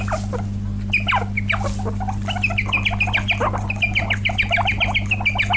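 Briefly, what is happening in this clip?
Guinea pig chirping.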